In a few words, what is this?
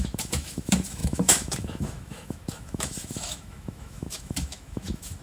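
dog claws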